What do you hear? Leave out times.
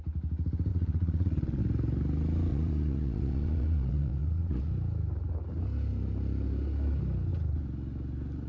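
Motorcycle engine running under way, its revs repeatedly rising and falling as it speeds up and eases off.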